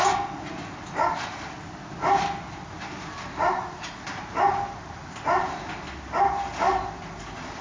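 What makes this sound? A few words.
dog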